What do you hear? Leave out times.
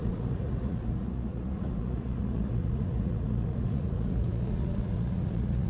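Steady engine and tyre noise heard inside the cabin of a car driving along a road: a continuous low hum.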